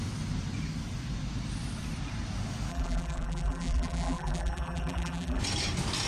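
Low, steady rumble of a truck driving past close by, swelling in the middle, followed near the end by two loud bursts of hissing noise.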